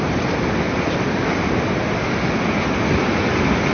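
Ocean surf washing steadily, with some wind on the microphone.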